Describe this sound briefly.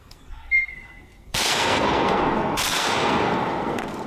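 Coyote-type barking and howling from the calling setup.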